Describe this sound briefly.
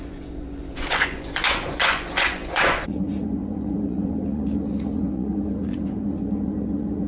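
A wire whisk stirring rice and water in a pot.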